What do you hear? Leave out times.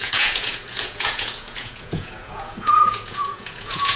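Baseball card pack wrappers crinkling and tearing, with cards riffling and sliding against each other as packs are opened.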